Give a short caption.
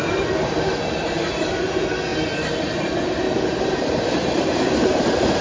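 Freight train cars rolling past close by.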